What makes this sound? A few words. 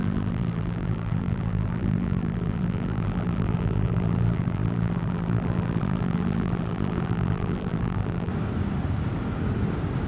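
traffic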